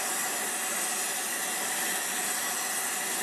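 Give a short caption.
Flame-spray gas torch hissing steadily as it sprays metal powder onto a worn steel shaft, building up the worn area.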